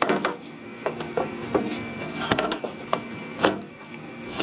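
Irregular clicks, knocks and rubbing of hard plastic, a few a second with louder knocks around the middle, as a new cab air-extractor (pressure-relief) vent is pushed and worked into its opening in a 2009 Chevrolet Silverado's body.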